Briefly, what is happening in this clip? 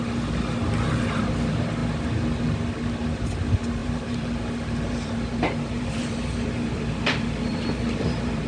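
A steady low machine hum.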